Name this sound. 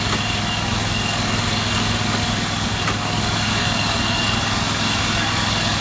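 lawn mower engine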